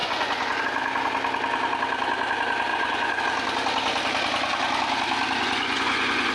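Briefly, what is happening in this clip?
Kirloskar Mega T15 power tiller's single-cylinder diesel engine running steadily under load as its cage wheels puddle a flooded paddy field.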